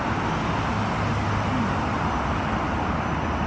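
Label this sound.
traffic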